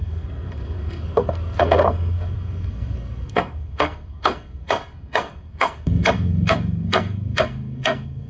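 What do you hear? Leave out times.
Vintage Belknap Bluegrass claw hammer, newly fitted with an ebony handle, driving nails into a wooden board.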